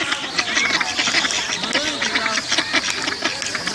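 Ducks quacking, a dense chatter of many short overlapping calls.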